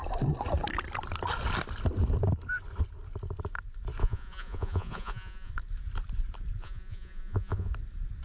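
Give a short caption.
Muffled underwater sound picked up through a camera housing: a heavy low rumble with gurgling and many short clicks. In the later part it gives way to open-air water sounds around an outrigger boat.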